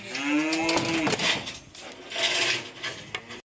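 A heifer moos once: a single long call lasting a little over a second, rising at first and then held. A short burst of noise follows about two and a half seconds in, and the sound cuts out abruptly near the end.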